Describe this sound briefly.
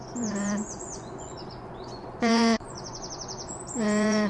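A hamster scrabbling in wood-shaving bedding: a quick run of dry, scratchy rustles.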